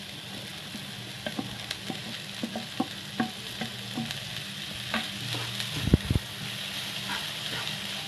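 Cut okra dropped into a pan of hot oil and frying onions, sizzling steadily, with scattered clicks and taps as pieces fall and a wooden spatula pushes them off a steel bowl. A louder knock comes about six seconds in.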